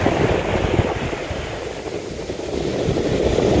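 Wind buffeting the microphone: a low, uneven rumble that eases about halfway through and builds again near the end.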